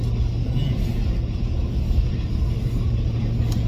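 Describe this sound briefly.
Car engine running steadily, heard from inside the cabin as a low, even drone.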